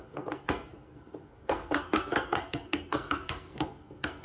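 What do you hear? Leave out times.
Rubber mallet tapping laser-cut MDF pieces together, seating their tab-and-slot joints.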